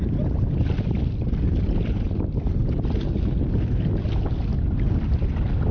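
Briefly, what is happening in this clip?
Strong wind buffeting the microphone over choppy lake water splashing around an inflatable kayak as it is paddled, with irregular splashes.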